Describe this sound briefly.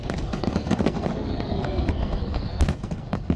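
Aerial fireworks display: a dense, rapid barrage of shell bursts and crackling.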